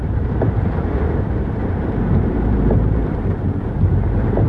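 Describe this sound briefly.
Storm runoff cascading off a rock cliff as a muddy waterfall in heavy rain.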